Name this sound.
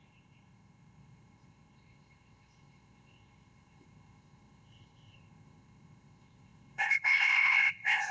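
junglefowl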